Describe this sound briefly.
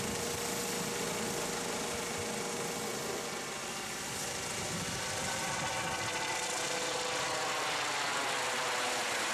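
Eurocopter EC135 P1 helicopter, with twin Pratt & Whitney turbines and a Fenestron tail rotor, flying low overhead and away: steady rotor and turbine noise with a steady whine and a shifting, phasing sweep as it passes over.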